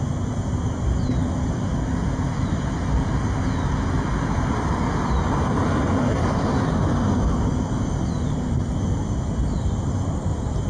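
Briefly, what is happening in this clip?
Outdoor background noise.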